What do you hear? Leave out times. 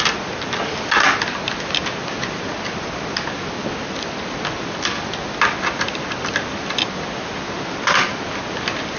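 Small screwdriver turning screws into a netbook's plastic bottom cover: scattered light clicks and short scratchy turning sounds, with a few sharper clicks of screws and plastic being handled.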